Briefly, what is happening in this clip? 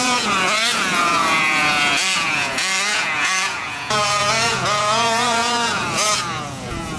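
Two-stroke gas engine of a large-scale 30 Degrees North RC truck revving up and down as the truck is driven hard, its pitch rising and falling again and again, with brief lets-off.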